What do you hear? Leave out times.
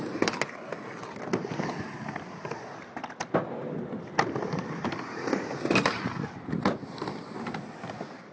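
Skateboard wheels rolling up and down ramp transitions, with many irregular sharp clacks and thuds of the board hitting the coping and landing on the ramp.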